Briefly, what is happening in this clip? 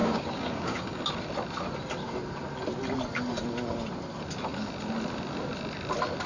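Soft, irregular clicks and smacks of people eating with their hands from plates: chewing, and fingers and food against the plates.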